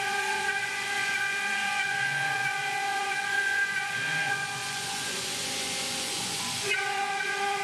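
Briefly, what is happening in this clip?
Cimtech CNC router's spindle running at speed while its bit cuts grooves into a wood board: a steady whine with a hissing cutting noise.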